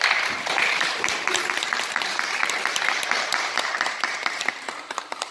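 Audience applauding, with one nearby pair of hands clapping loudly and evenly at about four claps a second; the applause thins out and fades near the end.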